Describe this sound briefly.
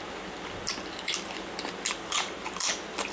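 Close-miked eating: a person chewing mouthfuls of Thai pounded salad with stink beans, shrimp and raw vegetables.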